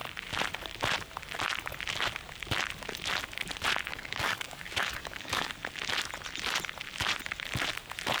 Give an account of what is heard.
Sound effects > Human sounds and actions
A recording of me walking outside on a gravel path in a pair of walking boots.
foley, footsteps, outdoor, recordings, walking